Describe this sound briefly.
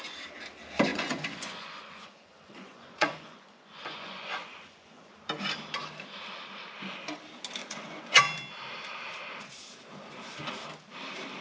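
Stainless steel flue pipe sections being handled and slid together.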